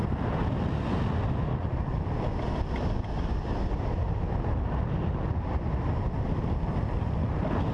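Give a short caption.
Airflow rushing over the microphone of a camera mounted on a flying hang glider's wing: a loud, steady rush of wind buffeting.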